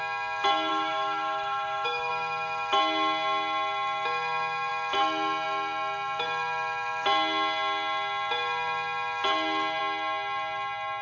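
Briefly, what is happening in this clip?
Welby mantel clock chiming on the hour.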